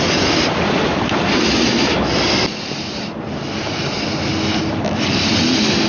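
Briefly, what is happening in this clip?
Handling noise: rubbing and scraping with a few sharp clicks scattered through it.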